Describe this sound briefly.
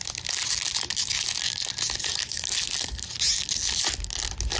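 Foil wrapper of a Topps baseball card pack being torn open by hand. Light scattered crinkles come first.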